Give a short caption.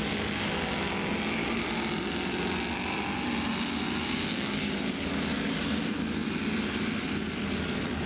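Offshore racing powerboats' engines running hard as they accelerate past one after another.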